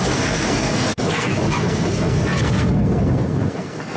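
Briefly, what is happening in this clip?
Southern Railway S15 class 4-6-0 steam locomotive No. 847 running, heard from its footplate: a steady clatter and rumble of the engine and wheels, with steam hiss.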